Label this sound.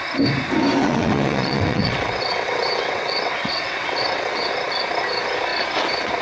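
cricket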